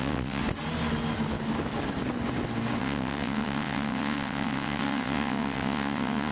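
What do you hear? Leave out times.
Helimax Form 500 quadcopter's electric motors and propellers, heard from the onboard camera in flight: a steady buzzing hum that wavers slightly in pitch as the throttle is worked.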